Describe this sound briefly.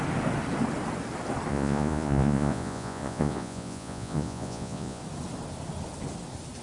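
Thunder from a nearby lightning storm.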